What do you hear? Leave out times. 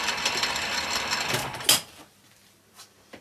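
Myford ML7 lathe running in back gear, a steady whirring mechanical sound with the gears meshing.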